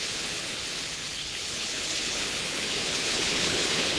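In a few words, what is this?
wind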